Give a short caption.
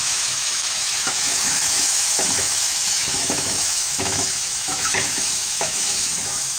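Raw mango pieces frying with spices in hot oil in a metal kadai: a steady sizzle, with a spatula scraping and knocking against the pan as the pieces are stirred.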